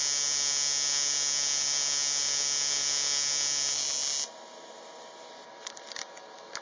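AC TIG welding arc on 1.5 mm aluminium, run by a Jasic TIG 200P AC/DC welder at 140 Hz AC frequency and 70 A: a loud, steady buzz. About four and a half seconds in it drops sharply to a much quieter buzz, with several sharp clicks near the end.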